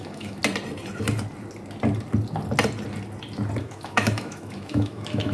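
Vegetable kebabs shallow-frying in hot oil in a frying pan: a steady faint sizzle broken by irregular pops and crackles from the spattering oil.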